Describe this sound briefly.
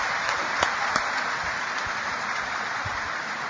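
Audience applause, faint and slowly dying away, with a few separate claps standing out.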